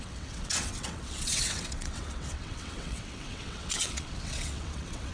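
Light hand work on a wooden chicken coop: a few sharp clicks, the clearest about half a second in and about three and a half seconds in, with a soft rustle between them.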